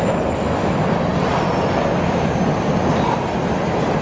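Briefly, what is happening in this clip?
Freight train of tank cars rolling past: a steady rumble of steel wheels on rail.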